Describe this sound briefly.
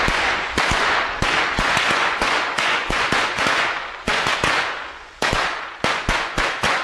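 Weco Pyrocracker firecracker mat going off.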